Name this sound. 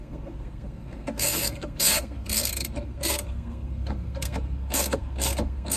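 ratchet wrench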